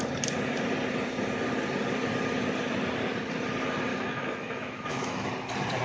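Steady mechanical hum of background machinery, with a constant low tone and a faint higher whine over an even noise.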